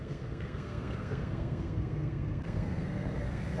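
Street traffic noise: a steady low rumble of cars and motorbikes passing on a market road. A man's voice starts near the end.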